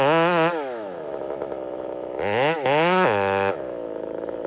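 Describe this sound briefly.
Husqvarna 372XP two-stroke chainsaw running at high revs in the cut through a large tree trunk.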